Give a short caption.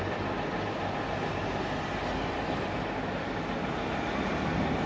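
Steady low background rumble.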